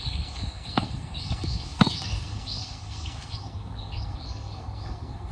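Footsteps of a person walking on a park path, with rapid high chirping repeating several times a second that fades after about three and a half seconds, and two sharp clicks about one and two seconds in.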